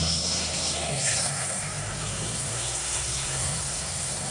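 The 2019 LDV T60's 2.8-litre four-cylinder turbo-diesel engine running during an engine test. About a second in, its speed drops from a faster idle and settles into a steady lower idle.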